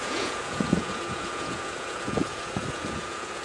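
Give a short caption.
Vehicle engines idling steadily.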